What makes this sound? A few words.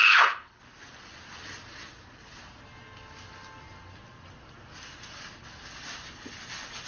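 woman screaming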